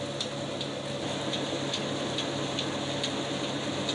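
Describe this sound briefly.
Old black Ruston-type single-cylinder horizontal diesel engine running steadily under load, belt-driving a wheat grinding mill: a steady low hum with a fast regular beat.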